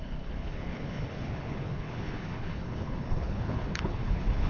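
Wind buffeting the microphone of a camera riding on a moving bicycle, a steady low rumble mixed with street traffic noise. A single sharp click about four seconds in.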